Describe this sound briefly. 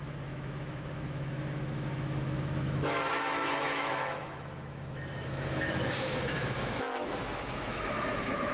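Coal train's diesel locomotives running past close by, a steady low engine drone.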